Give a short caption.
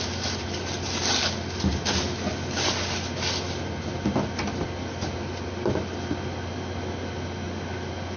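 Tissue paper rustling as it is pulled back inside a cardboard shoe box.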